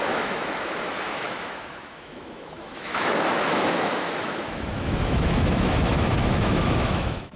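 Ocean surf washing onto a sandy beach, rising and falling as small waves break. Wind rumbles on the microphone through the second half.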